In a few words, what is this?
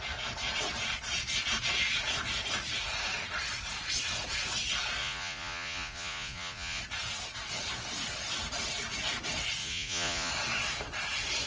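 marker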